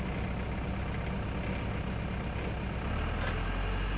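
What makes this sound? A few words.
engine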